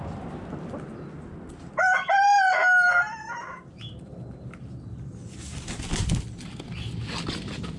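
A rooster crows once, about two seconds in: a short first note, then a long held note that falls slightly in pitch. Hens cluck low underneath, and a sharp knock with some rustling comes a few seconds later.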